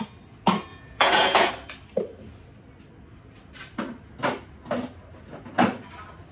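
Steel bowls and a steel mixer-grinder jar clinking and knocking on the kitchen counter as the jar is loaded and set on the mixer. A short scraping rush comes about a second in, then four or five separate knocks.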